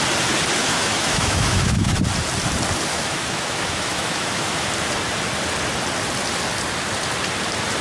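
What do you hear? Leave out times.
Heavy rain pouring down steadily on a paved driveway and lawn, a dense, even hiss.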